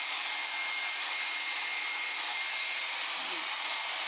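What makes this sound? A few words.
hair dryer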